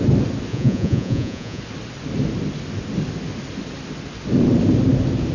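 Thunder rumbling over steady rain: a sudden deep clap right at the start that rolls on and fades, then a second rumble breaks in about four seconds in.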